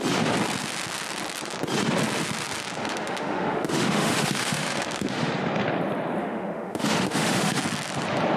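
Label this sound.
firework cake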